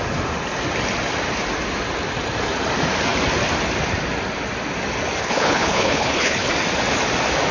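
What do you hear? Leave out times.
Surf of the calm Black Sea.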